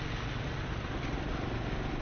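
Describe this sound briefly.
Steady street traffic noise of motorbikes around a city roundabout, heard from a moving rider.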